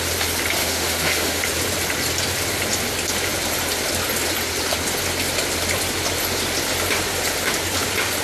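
Steady patter of rain with scattered sharper drop clicks, over a low steady hum.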